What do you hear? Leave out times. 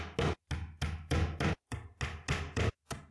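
Cordless drill driving screw-in dowels into a particleboard furniture panel, running steadily with a few short bursts of rapid clicking.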